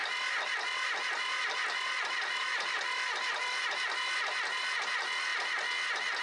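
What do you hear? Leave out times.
Starter motor cranking a supercharged Cummins diesel tractor engine, with a steady whine over a quick, even pulse of the engine turning over. The engine is being cranked to draw fuel through a newly fitted injection pump whose lines are still full of air.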